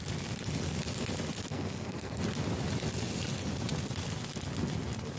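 Steady crackling hiss with irregular sharp pops, a couple of them louder than the rest.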